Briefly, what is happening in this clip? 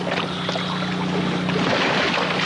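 A boat engine idling with a steady low hum.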